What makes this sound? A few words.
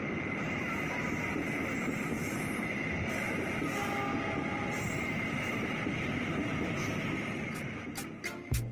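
train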